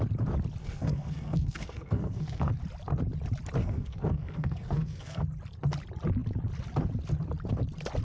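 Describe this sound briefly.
Wind buffeting the microphone with a steady low rumble, while choppy sea water slaps and splashes irregularly against the nose of a moving stand-up paddle board.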